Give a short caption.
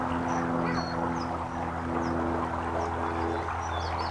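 River water rushing steadily past the bank, with small birds chirping in short high notes over it and a steady low hum underneath.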